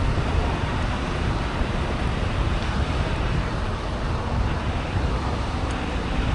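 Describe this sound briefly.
Wind buffeting the camera microphone while riding an electric unicycle at speed, a steady rumble throughout.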